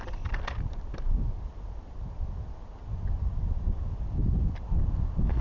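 Wind buffeting the microphone as a low, uneven rumble, with a few faint clicks and scrapes scattered through it.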